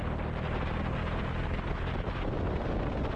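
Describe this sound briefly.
Bajaj Dominar 400's single-cylinder engine running steadily at cruising speed, under heavy wind noise on the microphone.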